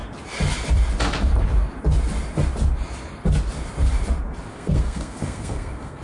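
Stockinged feet shuffling sideways on a wooden floor in a small room, landing with about four soft low thuds spaced just over a second apart.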